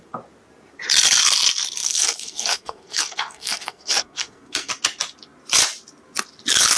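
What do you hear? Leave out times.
Crisp deep-fried rice paper crunching and crackling as it is broken apart.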